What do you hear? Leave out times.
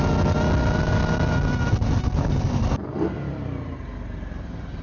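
Morgan 3 Wheeler's V-twin engine pulling as the car accelerates, its pitch climbing through the gears with short drops at the shifts, with wind rushing past the open cockpit.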